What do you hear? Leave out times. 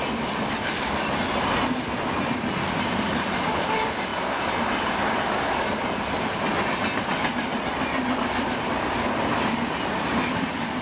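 WDP-4 (EMD GT46PAC) diesel locomotive approaching.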